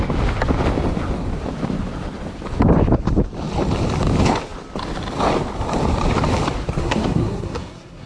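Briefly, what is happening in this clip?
Skis hissing and scraping over snow through a series of turns, with wind buffeting the microphone.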